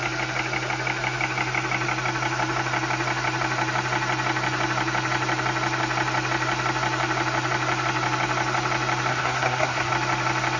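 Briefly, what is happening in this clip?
Wolf 300 bar high-pressure air compressor running steadily as it fills an air rifle towards 290 bar, over the steady hum of its cooling fan.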